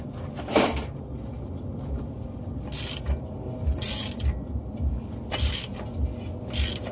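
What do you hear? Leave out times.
Hand ratchet wrench being cranked on the car's suspension bolts, in a string of short bursts of clicking, with a low rhythmic pulsing underneath.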